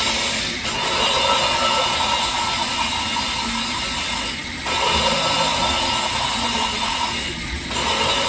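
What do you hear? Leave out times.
A valve being lapped into its seat in a Volvo 850 cylinder head, spun by a drill on its stem with grinding compound between valve face and seat.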